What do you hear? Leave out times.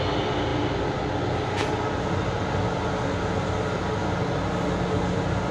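Steady running noise of a Long Island Rail Road M7 electric railcar, a loud even rumble with a low hum, heard from inside its small restroom compartment.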